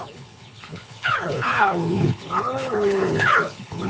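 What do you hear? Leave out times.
Lion cubs growling and yowling as they wrestle: a series of short calls that bend up and down in pitch.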